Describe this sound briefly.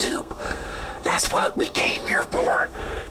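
A man whispering, in a run of short phrases, close to a clip-on lapel microphone.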